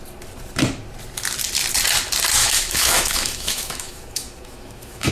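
A trading-card pack wrapper being torn open and crinkled, faintly, with a sharp click about half a second in and another near the end as cards are handled.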